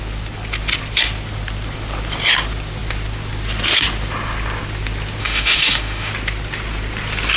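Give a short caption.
Knife shaving a piece of wood.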